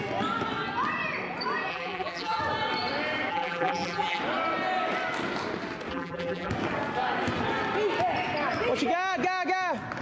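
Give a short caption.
Indoor youth basketball game in a gym hall: a ball dribbling on the hardwood floor and sharp knocks, under loud overlapping shouts from players and spectators.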